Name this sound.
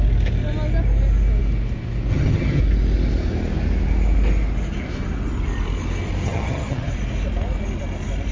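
reversing alarm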